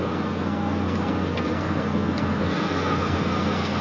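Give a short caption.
Cat 568LL forest machine running steadily, heard from inside its cab, with the engine and hydraulics rising in several stretches as the grapple lifts and swings logs. There are a few sharp knocks.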